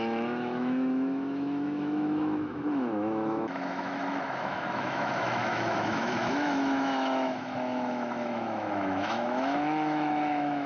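BMW 323i's straight-six engine revving hard and held high, its pitch dipping briefly about three seconds in and again near nine seconds. For a few seconds in the middle, tyres squeal and scrub on concrete as the car slides.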